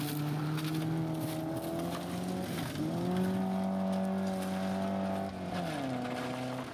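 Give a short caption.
Volvo rally car's engine at high revs on a gravel stage.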